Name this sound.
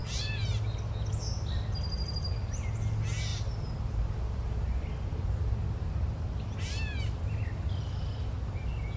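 waterfall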